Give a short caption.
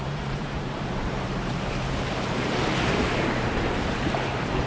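Wind on the microphone over washing surf.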